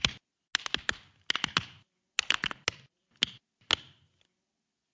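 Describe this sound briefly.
Tap shoes striking the floor in quick, rhythmic phrases of unaccompanied tap dancing.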